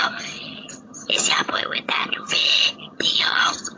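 A boy whispering in several short phrases right up against the microphone.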